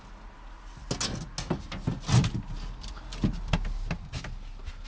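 Irregular knocks and short scrapes from an old metal stop sign being handled and tried against the wall: several separate bumps about a second apart.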